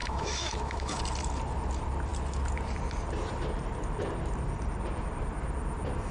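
Wind buffeting the microphone with a steady low rumble while a baitcasting rod is cast and the reel wound in: a short hiss of line running off the spool about half a second in, then scattered faint clicks.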